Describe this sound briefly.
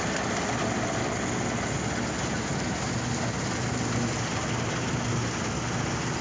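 1976 New Holland 1530 combine harvester running steadily while cutting wheat. Its engine, belt drives, reel and cutter bar make a loud, unbroken mechanical din.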